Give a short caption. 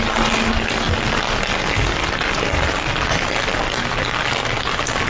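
Steady rain, with many drops tapping on an umbrella overhead.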